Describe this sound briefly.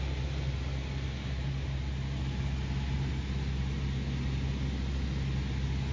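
Cessna 172's four-cylinder piston engine and propeller running steadily in flight, heard from inside the cockpit as a constant low hum under a rush of air over the cabin.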